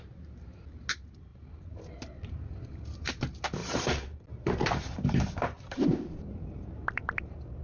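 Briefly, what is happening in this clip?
Hand-tool and handling noises.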